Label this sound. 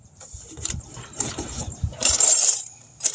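socket set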